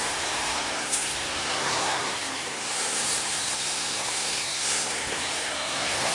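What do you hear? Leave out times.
Outdoor ambience: a steady hiss with light rustling, over a faint low steady hum.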